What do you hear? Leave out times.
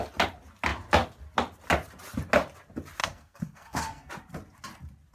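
Draft horses' hooves clopping on a hard stable floor as several horses walk in.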